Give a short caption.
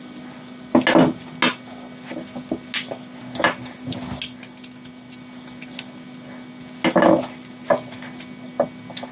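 Scattered small metal clicks and light knocks as the rusty iron frame, hammer and trigger guard of an 1840 Stocking & Co. pepperbox pistol are handled and set down on a wooden workbench.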